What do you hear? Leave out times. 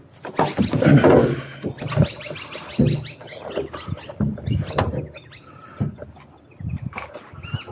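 Scattered knocks, scuffs and clicks of boots and gloved hands on the steel ladder and hopper edge of a garbage truck as someone climbs up, with bird calls among them.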